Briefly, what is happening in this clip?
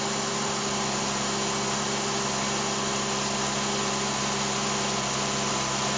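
2006 Pontiac G6 GTP's 3.9-litre V6 starting from cold.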